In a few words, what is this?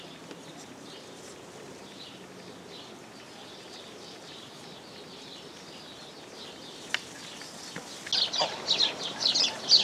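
birds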